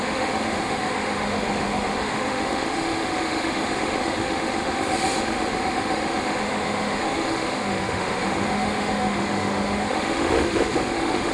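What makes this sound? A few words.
truck engine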